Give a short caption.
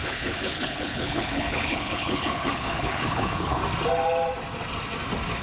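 Steam hissing steadily from the front end of a standing LNER A4 Pacific, with a train of coaches rolling past on the next track.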